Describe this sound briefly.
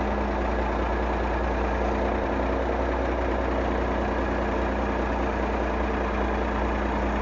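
Loader engine idling steadily, a constant low hum with no change in speed.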